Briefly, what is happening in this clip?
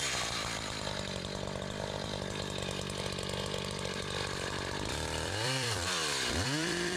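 ECHO CS-590 Timber Wolf two-stroke chainsaw cutting into the trunk of a small standing tree. It runs at steady high throttle through stretches of the cut, and between them the engine is revved down and back up in quick blips several times.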